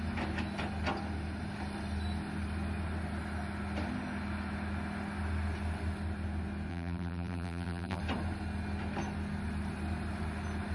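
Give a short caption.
Caterpillar 320D excavator's diesel engine running steadily while it digs, with a few short sharp clanks and knocks from the bucket and linkage working the soil.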